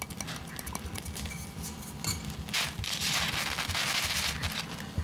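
A small metal cup scraping and spreading dry coffee grounds across paper: faint gritty crackling, with two louder scratchy rustles about two and a half and four seconds in.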